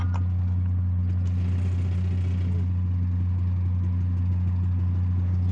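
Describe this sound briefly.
Hydraulic pump unit running with a steady low drone while it drives the hydraulic crimping head compressing a connector onto a stranded conductor.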